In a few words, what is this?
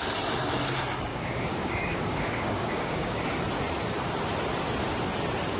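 rushing noise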